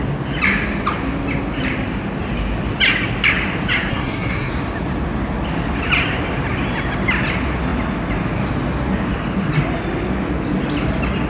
This is the daily ritual of Jackdaws gathering before going to sleep.
22 March 2015, ~19:00